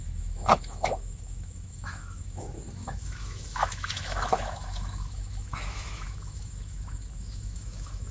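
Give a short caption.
Hands groping in shallow muddy water, with small splashes, drips and squelches that come in short bursts.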